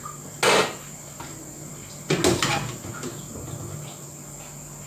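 Aluminium cookware clanking: one sharp, loud metal clank about half a second in, then a few lighter knocks of a utensil against the pot around two and a half seconds in.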